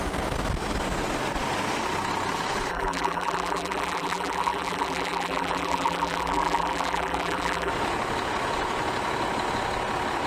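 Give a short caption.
Cummins ISM inline-six diesel engine of a heavy truck idling steadily, with a thin, steady high whine over the engine noise.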